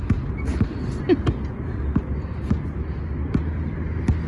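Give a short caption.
A basketball dribbled on an outdoor asphalt court: about nine sharp bounces at an uneven pace as the player handles the ball against a defender.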